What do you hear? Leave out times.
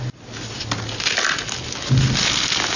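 Hands squeezing and crumbling cornstarch powder and pressed cornstarch pieces: a continuous crunching and crackling with sharp snaps now and then.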